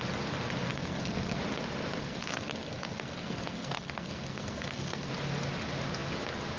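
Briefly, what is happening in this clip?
Steady rain, with many irregular sharp ticks of drops striking close to the microphone, over a steady low hum.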